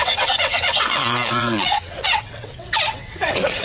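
People laughing and talking in snatches, with one drawn-out voiced sound lasting just under a second, about a second in.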